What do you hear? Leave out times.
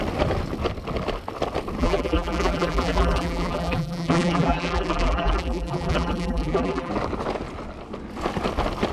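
Mountain bike riding over a rough, wet trail: steady tyre noise with many small knocks and rattles from the bike as it hits bumps, rising and falling with speed.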